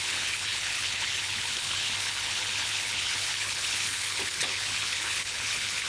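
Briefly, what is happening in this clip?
A soy-sauce sauce with chopped green onion sizzling steadily in a frying pan over a gas burner. A spatula stirs it, with a couple of light clicks against the pan.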